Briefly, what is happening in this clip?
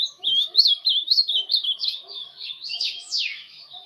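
Ultramarine grosbeak (azulão) singing.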